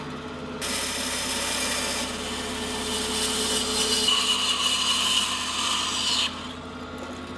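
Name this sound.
power tools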